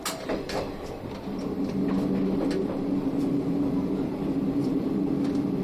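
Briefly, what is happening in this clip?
Isumi 350-series diesel railcar running along the line: the steady drone of its diesel engine, with sharp clicks of the wheels over rail joints and points.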